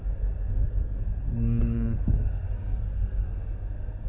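A man's held hesitation hum, one steady low 'mmm' lasting under a second about one and a half seconds in, over a constant low electrical hum from the recording.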